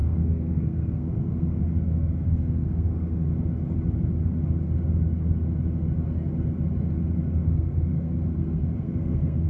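Boeing 737-800's CFM56-7B turbofan engines heard from inside the passenger cabin as a steady, deep drone with a few held low tones, during the climb after takeoff.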